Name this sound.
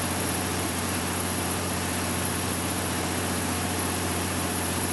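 diesel generator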